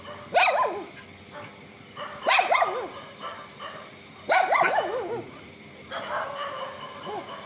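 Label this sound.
dog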